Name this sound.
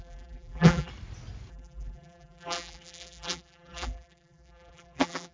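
car battery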